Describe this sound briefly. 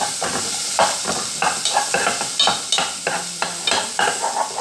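Garlic sautéing in hot oil in a metal pot, sizzling steadily while a wooden spoon stirs it, with frequent clicks and knocks of the spoon against the pot.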